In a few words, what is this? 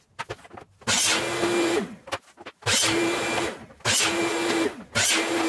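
miter saw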